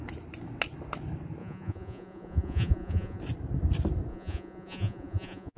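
A butter knife spreading butter on pancakes, with short scraping and clicking strokes as the blade drags across the cakes and taps the plate. A low rumble swells under it in the middle.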